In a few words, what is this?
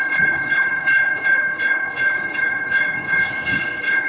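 crossing bell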